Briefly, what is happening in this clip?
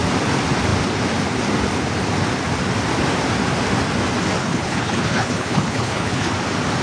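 Steady rushing of a fast mountain creek tumbling over boulders in white-water cascades.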